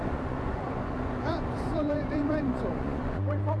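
Ariel Atom's supercharged 2.0-litre Honda engine running at a steady cruise under heavy wind and road noise in the open cockpit. Near the end the sound changes abruptly to a steadier, deeper engine hum with less wind.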